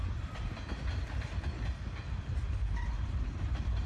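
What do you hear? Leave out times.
Grain hopper wagons of a freight train rolling past on the track: a steady, low rumble of steel wheels on rail with some clickety-clack.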